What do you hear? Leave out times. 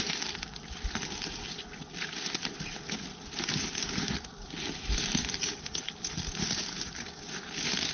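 Rustling and crackling of woodland debris being moved and handled, in irregular swells with scattered sharp clicks and snaps.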